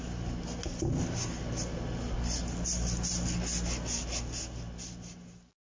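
Large kitchen knife cutting through a baked pizza's crust: a knock a little over half a second in as the blade comes down, then a run of short, crisp scraping strokes, several a second, over a low steady hum, cutting off suddenly near the end.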